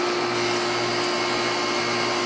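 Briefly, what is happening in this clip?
Steady mechanical hum of a running machine.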